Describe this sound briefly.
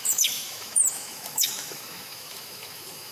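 Baby macaque giving short, high-pitched squeaking cries, scattered one after another.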